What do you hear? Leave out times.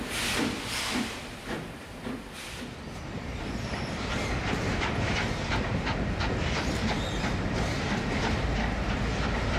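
LMS Princess Coronation class Pacific 6233 'Duchess of Sutherland' pulling away slowly.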